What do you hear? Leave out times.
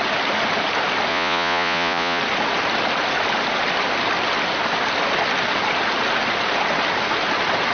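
Small forest stream running steadily over mossy rocks in a little cascade, an even, unbroken rush of water.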